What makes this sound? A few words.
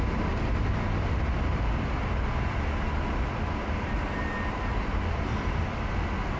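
rumble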